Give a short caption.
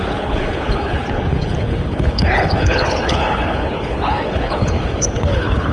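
Indoor football match in a sports hall: the ball is repeatedly kicked and bounces on the hard court floor, with a sharp knock each time. Players and spectators call and shout throughout.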